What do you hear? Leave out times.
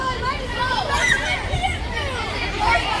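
A crowd of children chattering and shouting at play, many high voices overlapping.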